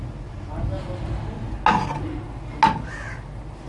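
A plastic spoon knocking against a karahi as a block of butter is pushed around in it: two sharp knocks, about two seconds in and again a second later.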